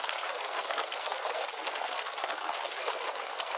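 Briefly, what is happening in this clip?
Water of a small pond stream running and splashing steadily, a bright continuous trickling rush with no deep rumble.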